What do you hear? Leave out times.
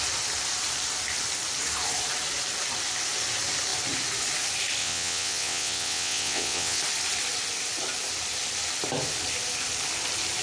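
Pieces of small katla fish dropped into hot mustard oil in a kadai.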